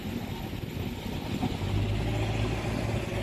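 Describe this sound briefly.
JCB 3DX backhoe loader's diesel engine running steadily as the machine works.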